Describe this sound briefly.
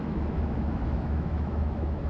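A motor engine running steadily, its pitch stepping up and down a few times, over wind noise on the microphone.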